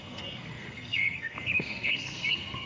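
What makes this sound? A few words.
bird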